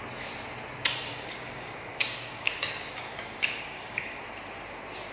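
Eating sounds: a string of about eight sharp, irregular clicks and crunches as raw napa cabbage leaves wrapped around krill paste are bitten and chewed.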